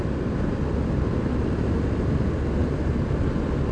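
Steady low rumble of wind and engine noise from a BMW R1200 R boxer-twin motorcycle riding at an even speed, picked up by a helmet-mounted camera microphone.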